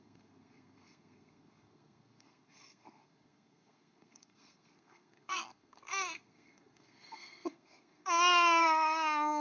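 Baby babbling: two short pitched coos about halfway through, then one long drawn-out vowel near the end, the loudest sound.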